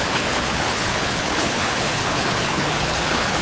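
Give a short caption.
Steady rainfall: a dense, even hiss of rain with scattered drop ticks.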